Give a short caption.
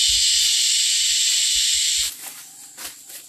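Steady high-pitched droning of an insect chorus, with scattered soft knocks and rustles underneath.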